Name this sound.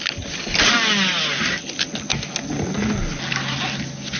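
trolling motor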